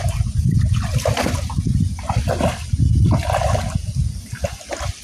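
Shallow, muddy swamp water splashing and sloshing as people wade through it and a man gropes in it with his hands for fish. The splashes come unevenly and are strongest in the first half, easing off near the end.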